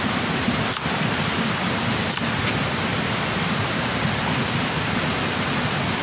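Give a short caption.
Wood cooking fire crackling.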